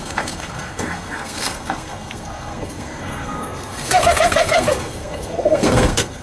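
Domestic pigeons cooing, the excited calls of courting males. A loud run of pulsing coos comes about three and a half seconds in, and a short, sharp noisy burst follows about two seconds later.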